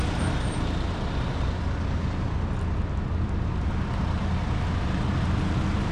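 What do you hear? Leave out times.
Steady low rumble of a heavy diesel engine running close by, from a concrete mixer truck, mixed with passing road traffic.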